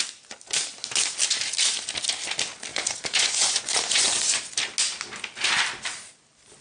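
Clear plastic wrapping around a new tablet crinkling and rustling as it is handled, with many quick crackles and taps, stopping about six seconds in.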